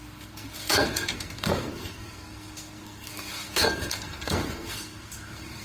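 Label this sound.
bat hitting ball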